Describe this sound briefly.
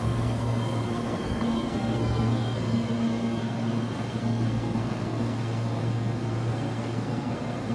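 Keihan 3000 series electric train running slowly alongside the platform as it brakes to a stop, its wheels rumbling on the rails under a steady low hum.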